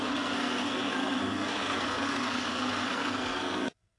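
Small electric wood lathe running steadily, spinning a beech handle while a cloth is held against it to polish it: a steady hum with a hiss over it. It cuts off suddenly near the end.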